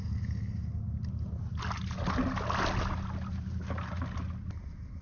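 Steady low engine drone, with a louder rushing noise about two seconds in that fades after about a second.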